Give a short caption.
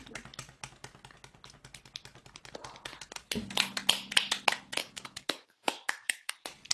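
Hand-made rain sound over a video call: fingernails clicking together and hands tapping and patting, a dense patter of quick clicks.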